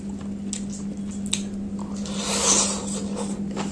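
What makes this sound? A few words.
chewing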